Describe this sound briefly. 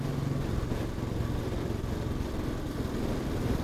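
Royal Enfield Bullet's single-cylinder engine running as the motorcycle is ridden along the road.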